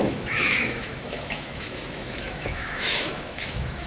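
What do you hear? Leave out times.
Fingers mixing rice and fish curry on a steel plate, squelching and scraping irregularly, with close-up chewing and lip smacks.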